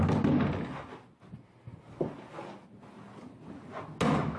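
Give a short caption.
Wooden doors being opened and shut, with sharp knocks and bangs.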